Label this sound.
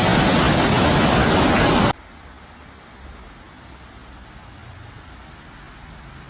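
floodwater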